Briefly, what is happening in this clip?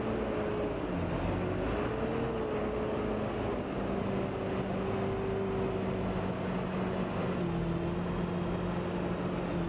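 Valtra T214 tractor's six-cylinder diesel engine working on a silage clamp, its pitch rising and falling with the load.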